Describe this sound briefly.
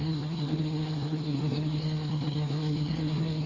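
Quadcopter's electric motors and propellers buzzing steadily, heard close up from a camera mounted on its frame, the pitch wavering slightly as the craft holds its position.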